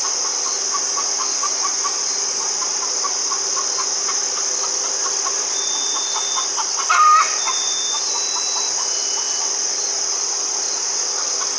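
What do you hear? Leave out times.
Outdoor ambience dominated by a steady, high insect chorus of crickets, over a faint steady low hum.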